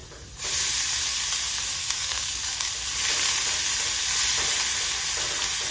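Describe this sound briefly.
Minced lemongrass sizzling in hot oil in an aluminium pan, stirred with chopsticks.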